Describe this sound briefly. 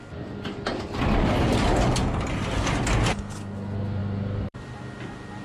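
Motorcycle engine idling steadily.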